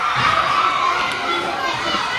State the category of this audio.
Soundscapes > Indoors